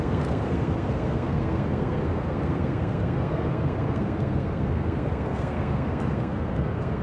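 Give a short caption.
Steady low rumble and wash of a large bulk carrier under way close by, running evenly throughout.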